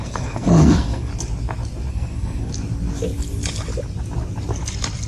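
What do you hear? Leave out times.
A spinning reel is cranked as a small sunfish is reeled in, with faint scattered ticks.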